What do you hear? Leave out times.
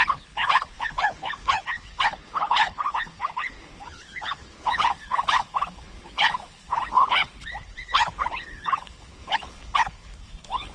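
Podenco hounds yelping: short, high yelps in quick irregular series, almost without pause. It is the cry of hounds working a rabbit in cover.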